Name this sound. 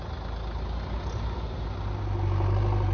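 tractor engine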